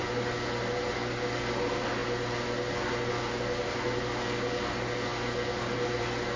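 Steady electrical hum of room background noise, several fixed tones over a faint even hiss, with no other events.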